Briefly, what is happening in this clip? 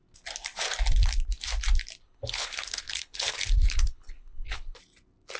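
Parchment paper being crumpled and crinkled by hand in irregular bursts as it is gathered around a dough-wrapped ball of bean paste, with a few soft low thumps as the bundle is pressed and handled.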